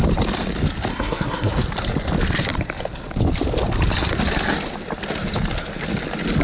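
Mountain bike rolling fast down a dirt trail: tyres rumbling and crackling over dirt and dry leaves, the bike rattling and clicking over bumps, with wind buffeting the camera microphone. A sharp knock about two and a half seconds in.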